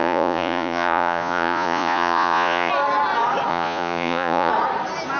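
A crowd of students talking at once, many voices overlapping in steady chatter.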